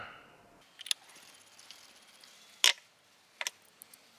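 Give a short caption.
Scattered metal clicks and knocks as the stainless steel top cap of a solar screw pump is fitted back on and a screwdriver works its screws.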